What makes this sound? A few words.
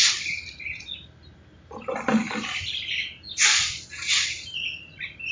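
broom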